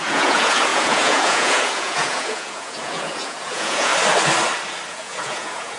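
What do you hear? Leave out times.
Sea waves washing in.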